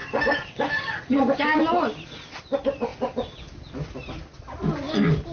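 Chickens clucking in short calls, with a few words of speech about half a second in.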